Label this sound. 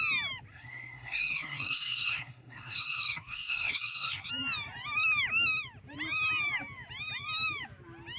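kitten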